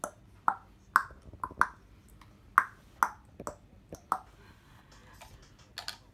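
A run of sharp snapping clicks, about two a second, keeping a steady beat for several seconds, then a louder single knock near the end.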